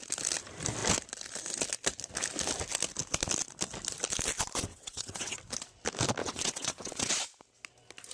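Plastic toy packaging crinkling and tearing as it is handled and pulled open close to the microphone, in dense irregular crackles; it quietens about seven and a half seconds in, with lighter rustling near the end.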